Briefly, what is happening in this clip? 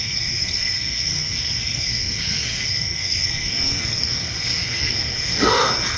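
A steady chorus of chirping crickets that runs on without a break.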